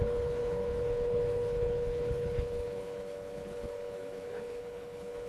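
Ramadan iftar siren sounding a steady, level tone that neither rises nor falls, signalling the time to break the fast. A low rumble under it stops about two and a half seconds in.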